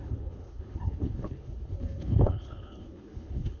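Footsteps on brick and stone paving under a low rumble of wind and phone handling, with one loud, dull bang a little over two seconds in.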